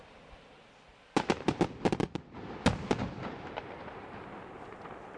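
Aerial fireworks bursting: after a brief lull, a rapid string of sharp bangs begins about one and a half seconds in, some ten reports within two seconds, then a lingering echoing rumble.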